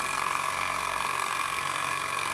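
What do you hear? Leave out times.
PM Research Stirling hot-air engine model running, its flywheels, crank and pistons giving a steady mechanical whir.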